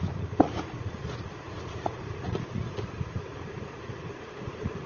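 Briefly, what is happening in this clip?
Mangoes being handled and packed into a box: a handful of short knocks and thuds.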